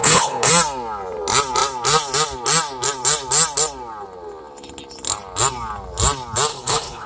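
Gas two-stroke engine of a large-scale RC dragster revving in quick throttle blips, about three a second, each one rising and falling in pitch. It settles lower for a moment midway, then blips again near the end.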